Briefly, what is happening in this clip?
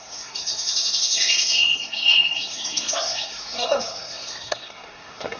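Several forest birds calling.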